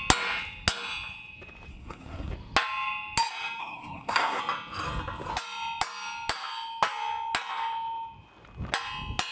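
Ball-peen hammer striking a steel wedge jammed between two steel bars: a series of ringing metallic clangs, about two a second, with a short pause about seven and a half seconds in. The wedge is forcing the slider joint apart to open the gap before welding, so the weld's pull will bring it back to size.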